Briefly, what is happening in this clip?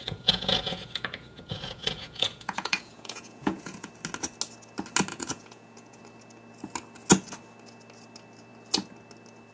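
A small carving tool scrapes and gouges wood out of the bowl of a pine spoon in short, separate strokes.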